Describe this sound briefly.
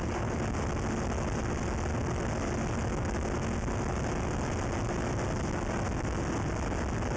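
Snowmobile underway at a steady speed: the engine runs under a loud, even rushing noise, its pitch shifting slightly up and down a few times.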